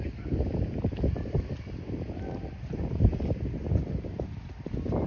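Wind buffeting the microphone: an uneven low rumble that surges and fades.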